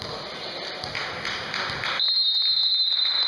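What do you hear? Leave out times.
Indoor basketball gym: a crowd murmuring and a basketball thumping on the court floor.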